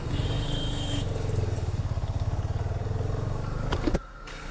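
Husqvarna Svartpilen 250's single-cylinder engine running steadily as the motorcycle rides along. A sharp click comes about four seconds in, and the sound drops away briefly after it.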